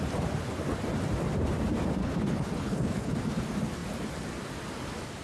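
Thunderstorm sound: a low, crackling rumble of thunder over a steady rain hiss, swelling in the middle and fading out at the end.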